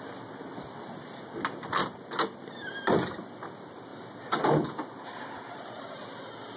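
A door being handled: a few sharp clicks and knocks, a short squeak, then a louder, drawn-out knock near the end of the sequence.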